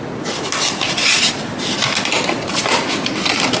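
Soft rustling of paper cash envelopes and the binder's plastic pages being handled, with a few light clicks, as a bill is tucked into an envelope and the pages of an A6 cash binder are turned.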